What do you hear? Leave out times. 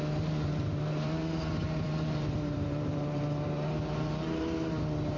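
Engine of a vehicle towing a steel-frame snow-grooming drag.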